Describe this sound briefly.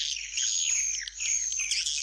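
Edible-nest swiftlet calls: dense, continuous twittering made of many chirps sweeping down in pitch over a steady high buzz. This is a swiftlet call-and-roost ('panggil inap') lure sound of the kind played from a swiftlet house's tweeters to draw the birds in.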